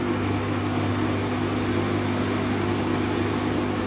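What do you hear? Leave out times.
Bosch Maxx 5 front-loading washing machine turning its drum in a wash cycle: a steady motor hum, with laundry tumbling in water.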